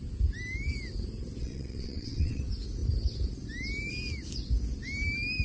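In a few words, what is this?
eagle chick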